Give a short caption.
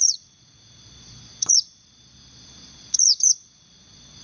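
White-eye (pleci buxtoni) calling.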